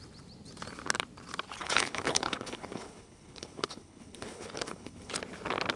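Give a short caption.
A paper note crinkling and rustling as it is handled and folded, in short irregular spells.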